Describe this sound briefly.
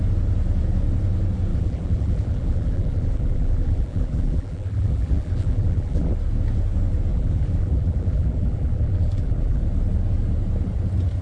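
Ship's engine machinery running: a steady, loud low rumble and hum that carries on throughout.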